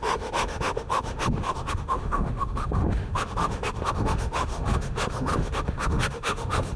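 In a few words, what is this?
footsteps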